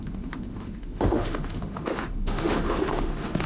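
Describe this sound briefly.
Hands kneading and squeezing shaving foam into a large soft slime, giving irregular wet squelches and crackling pops.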